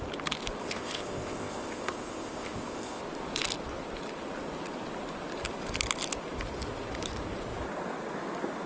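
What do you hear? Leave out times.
Mountain stream rushing steadily, with scattered short clicks and crunches on top.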